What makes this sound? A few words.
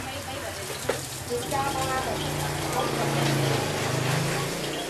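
frying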